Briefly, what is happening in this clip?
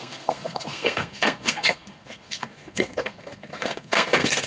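Irregular clicks, knocks and scrapes of metal sliding-door frame rails and their plastic corner fittings being handled and fitted together, with a few louder knocks among them.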